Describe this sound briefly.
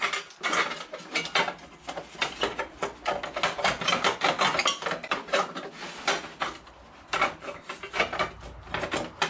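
Socket ratchet clicking in quick bursts with short pauses, mixed with metal clinks of tools and bolts, as the bolts holding a motorcycle's heat shield panel are undone.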